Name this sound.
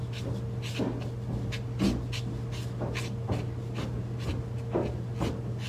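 pen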